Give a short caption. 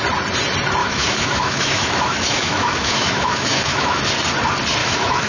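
Automatic eraser packing machine running continuously.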